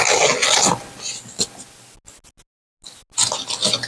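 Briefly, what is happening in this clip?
Webbing strap and padded kidney pad being handled and threaded through the metal bars of an ALICE pack frame: faint, scattered rustling and scraping in short bursts.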